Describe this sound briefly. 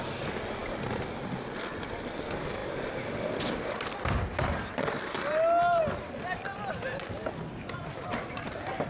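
Skateboard wheels rolling over a concrete skatepark, with sharp clacks of the board popping and landing.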